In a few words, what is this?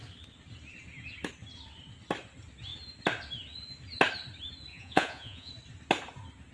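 water splash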